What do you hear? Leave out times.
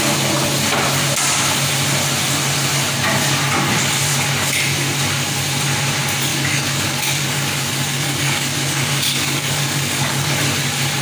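Steady low machine hum with fan-like noise, over occasional light clinks and scrapes of a spoon on a tray as filling is spread on flatbread and the wraps are rolled.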